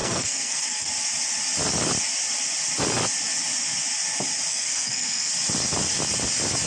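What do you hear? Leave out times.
Sawmill band saw running with a steady high hiss as its blade cuts through a raw log.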